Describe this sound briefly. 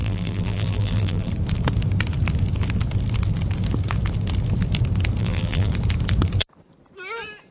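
Cattle mooing.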